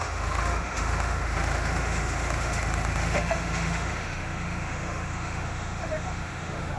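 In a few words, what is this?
tractor engine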